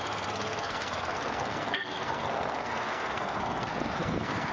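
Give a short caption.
Steady running noise of a vehicle in motion, heard from on board as engine, road and wind noise.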